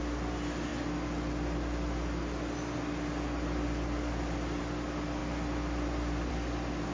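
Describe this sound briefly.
ANCA CNC tool grinder grinding an end mill under a coolant spray: a steady machine hum with a constant tone over a slow, regular throb.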